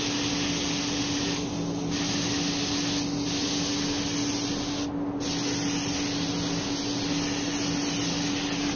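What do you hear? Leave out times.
Small gravity-feed detail spray gun from Harbor Freight spraying finish with a steady air hiss.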